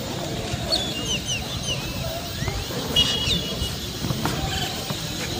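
Birds chirping faintly: scattered short, falling chirps, with a louder one about three seconds in, over a faint outdoor background.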